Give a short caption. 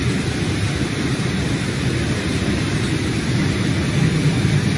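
Heavy rain falling steadily, with a continuous low rumble beneath it.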